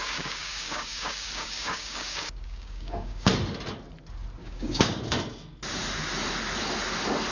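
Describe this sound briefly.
Pressure washer spraying water onto a car.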